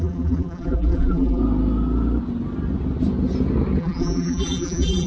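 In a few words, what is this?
motorcycle engine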